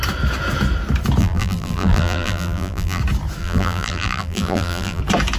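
A thin hand tool turning a small screw out of a servo motor's end housing: irregular light clicks, scrapes and knocks of metal on the screw and the housing.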